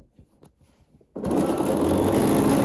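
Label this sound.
sewing machine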